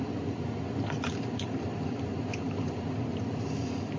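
A man drinking moonshine cherry juice from a plastic cup and chewing the cherry: a few soft mouth clicks, about a second in and again near the middle, over a steady low background hum.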